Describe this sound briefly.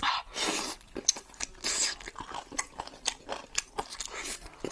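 Close-miked eating of braised chicken drumsticks: wet chewing, lip smacking and meat being torn from the bone, with irregular sharp clicks and crunches throughout and a few louder wet smacks.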